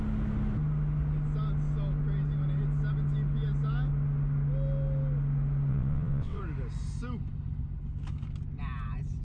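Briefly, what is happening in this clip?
Turbocharged BMW E30 with a swapped M52 inline-six, heard from inside the cabin on the move.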